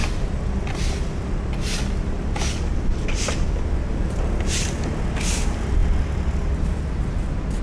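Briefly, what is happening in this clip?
A straw broom sweeping brick paving in brisk strokes.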